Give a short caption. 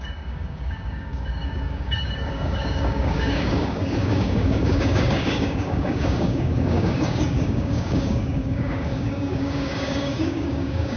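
BNSF double-stack intermodal freight train approaching.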